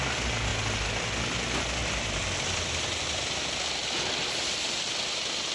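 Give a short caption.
Braiding machines running: a steady, even mechanical noise that holds without a break.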